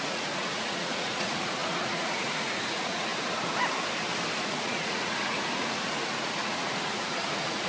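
Steady rush of water in an indoor waterpark, waves breaking in the wave pool, with a faint crowd murmur underneath.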